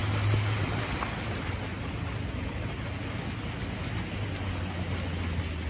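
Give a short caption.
A boat's motor running with a steady low hum under wind and water noise.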